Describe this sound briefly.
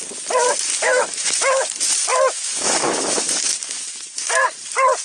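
Beagle giving tongue while trailing game through dry brush.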